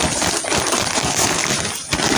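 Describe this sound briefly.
A few faint, high bird chirps.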